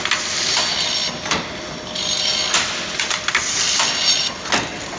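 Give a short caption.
Automatic CNC crimped wire mesh weaving machine running: a steady stream of sharp metal clanks and rattles from its weaving strokes.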